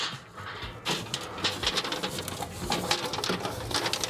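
Aluminium foil drip-tray liner crinkling and rustling as a gloved hand lays it onto a pellet grill's grease drip baffle and presses it flat: a dense run of quick crackles from about a second in.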